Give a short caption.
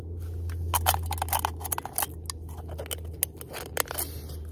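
Thin aluminium drink can being cut and worked by hand: bursts of scraping and crinkling metal.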